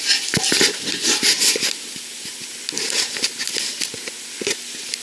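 Scattered clicks, light knocks and rustling, busiest in the first two seconds with one firmer knock about half a second in, then only a few faint clicks: handling noise as the camera is moved down under the radiator.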